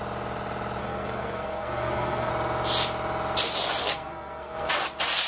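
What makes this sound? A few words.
compressed air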